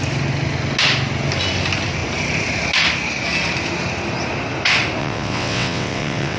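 Heavy long-handled hammer striking a masonry house wall during demolition: three sharp blows about two seconds apart, each with a short ring.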